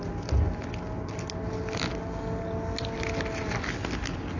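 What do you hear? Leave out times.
Crinkling, crackling handling noise.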